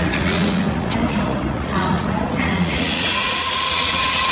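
Double-deck Sydney Trains electric train standing at the platform with its doors open. About two and a half seconds in, a hiss of compressed air starts, and a moment later a steady high tone begins and holds.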